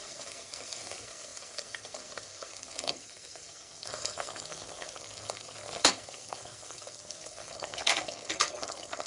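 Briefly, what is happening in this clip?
Chopped herbs sizzling in an aluminium pot as a wooden spoon stirs and scrapes them, with a few sharp knocks. Later the herb stew bubbles at a simmer.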